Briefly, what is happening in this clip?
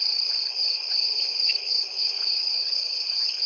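Steady night chorus of insects such as crickets.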